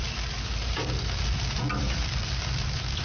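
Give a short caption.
Apples in syrup sizzling on a hot steel flat-top griddle, with a metal spatula scraping and tapping the griddle surface as the apples are turned and folded over.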